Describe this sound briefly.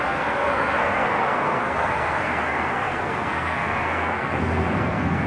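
Steady outdoor city background noise: a constant rushing hiss of distant traffic.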